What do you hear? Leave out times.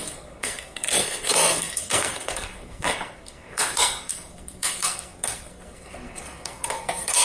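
Plastic toy parts clicking and knocking as they are handled.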